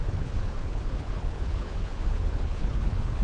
summer afternoon with strong and hot winds
29 July 2013, ~19:00